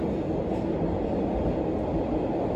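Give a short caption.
Interior noise of an MBTA Orange Line Hawker Siddeley 01200-series subway car under way: a loud, steady rumble of wheels on rail, with a faint steady hum running through it.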